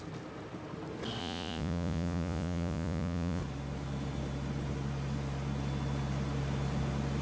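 A boat's engine running with a steady low drone, which gets louder and steadier about one and a half seconds in.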